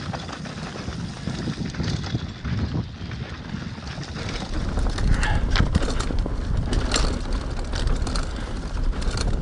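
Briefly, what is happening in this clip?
Mountain bikes riding a dry dirt singletrack: tyres rolling over the ground and the bike rattling, with many scattered clicks and knocks.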